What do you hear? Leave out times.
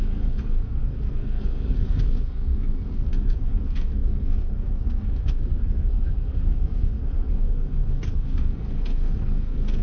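Motorhome driving slowly with its engine running, a steady low rumble with scattered light clicks.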